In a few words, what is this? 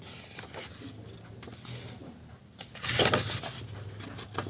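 book pages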